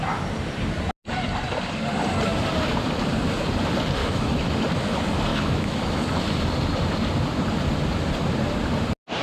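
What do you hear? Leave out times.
Muddy floodwater in a swollen river, rushing steadily.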